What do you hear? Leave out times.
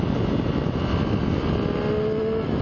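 Triumph Street Triple RX's 675 cc inline three-cylinder engine running under way and rising in pitch several times as it accelerates, over a constant loud rush of wind on the bike-mounted camera.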